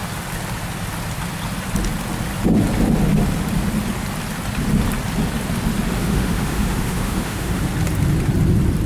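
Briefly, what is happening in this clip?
Rainstorm recording.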